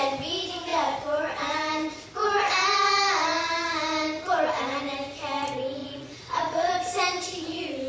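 A group of schoolchildren singing a nasheed together through microphones, in sung phrases with short breaks between them.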